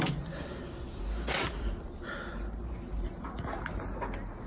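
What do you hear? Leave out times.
A few sharp clicks or knocks.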